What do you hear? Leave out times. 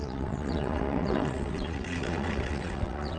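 Distant jet rumble of a Boeing 737-400's CFM56 turbofan engines as the airliner climbs and passes overhead, a steady wash that slowly grows louder.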